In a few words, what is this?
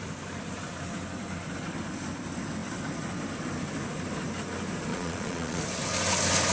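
combine harvester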